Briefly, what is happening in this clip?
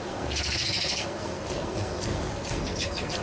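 Qahwa simmering in an open pan on a stove, with faint scattered ticking from small bubbles.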